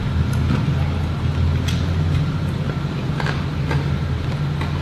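Steady low background hum, with a few faint clicks of a spoon in a plastic cup of shaved ice as a man eats.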